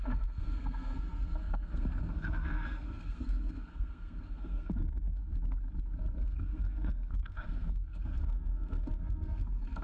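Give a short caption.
Kayak running down a shallow, rocky creek: a steady rush of water with a heavy low rumble of wind buffeting the kayak-mounted camera's microphone, and scattered short knocks throughout.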